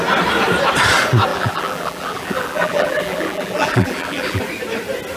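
Audience laughing softly, with scattered chuckles and a brief louder burst of laughter about a second in, dying down toward the end.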